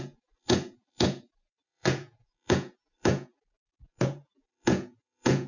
Sound effects > Objects / House appliances
Banging a Sieve on a Desk
Banging the edge of my long-suffering but great-sounding sieve on a desk.